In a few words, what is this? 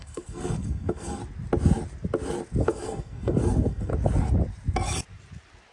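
knife chopping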